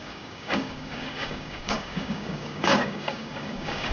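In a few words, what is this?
printer handling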